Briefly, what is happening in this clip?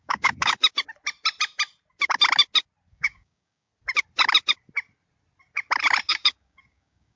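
Common moorhen calls from a lure recording.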